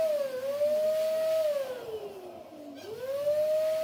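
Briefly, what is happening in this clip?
Electric balloon pump running with a steady whine as it inflates a latex balloon.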